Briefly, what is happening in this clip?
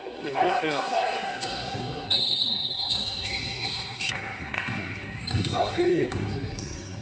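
Basketball being dribbled on a hardwood gym floor during a game, with indistinct players' and spectators' voices echoing in a large hall and a few short high-pitched squeaks.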